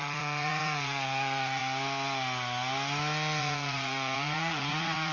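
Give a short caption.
Two-stroke chainsaw running at high revs while cutting into wood.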